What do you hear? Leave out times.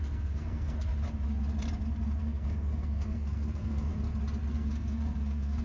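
1964 Chevelle drag car's engine, heard from inside the cockpit, running at idle.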